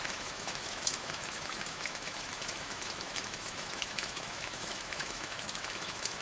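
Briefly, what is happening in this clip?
Rain falling steadily into a shallow puddle over grass: a continuous hiss of rainfall with many individual drops ticking and splashing on the water surface.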